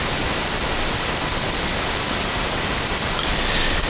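Light, quick clicks in small clusters of two to four, heard a few times, over a steady background hiss.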